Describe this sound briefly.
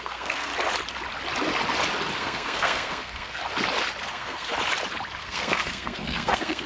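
Feet splashing as people wade through shallow seawater, a short splash with each stride.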